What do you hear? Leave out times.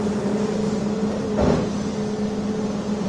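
Volvo EC380E crawler excavator's diesel engine running steadily at working speed as the machine digs and swings.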